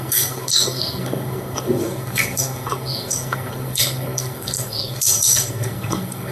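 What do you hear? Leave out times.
Close-miked mouth sounds of eating rice and chicken by hand: irregular wet chewing, lip smacks and small clicks.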